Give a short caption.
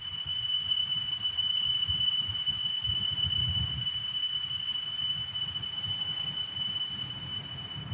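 Altar bells ringing steadily as the chalice is elevated after the consecration at Mass.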